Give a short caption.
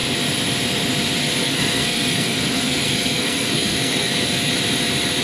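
Flight-line jet engine noise in three sections split by abrupt cuts.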